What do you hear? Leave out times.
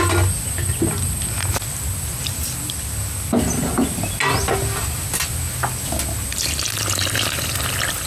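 Liquid poured into a large stainless steel bowl of flour.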